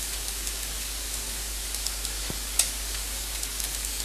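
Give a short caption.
Computer keyboard keystrokes as a terminal command and password are typed.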